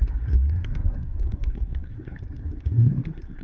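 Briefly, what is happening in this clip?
Underwater sound heard through a camera's waterproof housing.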